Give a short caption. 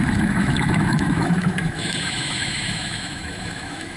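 Scuba breathing through a regulator underwater: a short hiss on each inhale.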